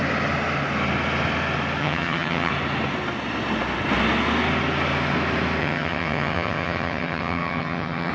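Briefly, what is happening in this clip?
LiuGong B160C crawler bulldozer's diesel engine running steadily under load as it pushes soil with its blade.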